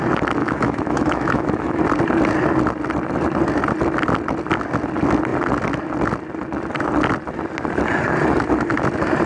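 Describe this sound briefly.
Road bike riding in a group, heard through a camera mounted on its handlebar: a steady hum of tyre and road vibration with frequent clicks and rattles.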